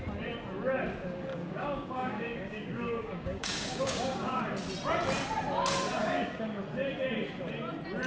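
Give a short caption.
Indistinct chatter of several voices in a large hall.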